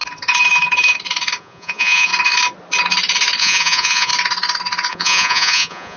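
Nylon-headed hammer tapping rapidly on a twisted brass wire hoop held on a metal ring mandrel, with the mandrel ringing at a steady metallic pitch. Two short runs of taps are followed by a longer fast run that stops about five and a half seconds in.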